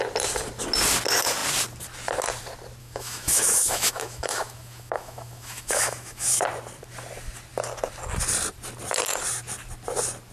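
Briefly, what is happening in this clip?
Dominoes being set down one at a time on a wooden floor.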